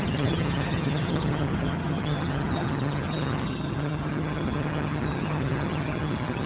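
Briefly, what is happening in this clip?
CN freight train of covered hopper cars rolling past, its wheels on the rails making a steady low rumble.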